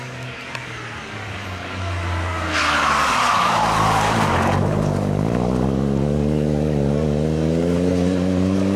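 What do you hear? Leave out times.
Rally cars at full throttle on a special stage. An engine at high revs drops in pitch at two upshifts.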